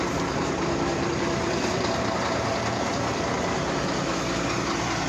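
Forklift engine running steadily while it holds up one side of the bulldozer's track.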